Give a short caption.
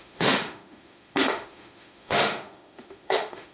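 A 2-litre plastic soda bottle popped sharply by hand as an imitation gunshot.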